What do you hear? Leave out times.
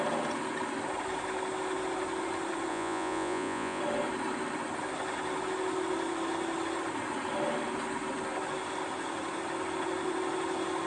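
Drilling machine running with a 5 mm tapping drill cutting into metal: a steady machine hum with a few tones that swell and fade as the cut goes on.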